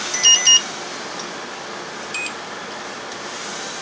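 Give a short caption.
Tajima embroidery machine control panel beeping as its keys are pressed.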